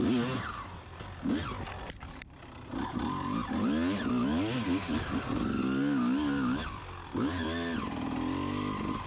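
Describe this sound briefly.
1999 Honda CR250R two-stroke dirt bike engine being ridden hard, revving up and dropping back again and again as the throttle is worked and gears are changed.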